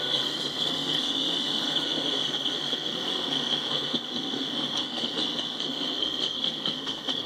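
Freight cars of a Norfolk Southern train rolling past: a steady rumble and a high hiss of steel wheels on rail. From about halfway through comes a regular clicking, about three a second, as the wheels run over rail joints.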